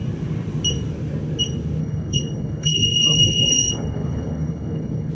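La Gard biometric safe lock keypad beeping: four short high key-press beeps about once a second as code digits are entered, then one long beep of about a second signalling that the code is accepted and the lock is open.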